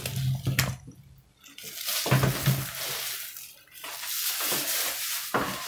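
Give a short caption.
Plastic bag rustling and crinkling as a marinated slab of pork belly is handled on a wooden cutting board, with a few light knocks.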